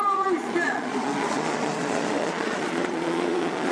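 Wingless sprint car engines running on the dirt track, a steady drone whose pitch wavers slowly. A voice is heard in the first second.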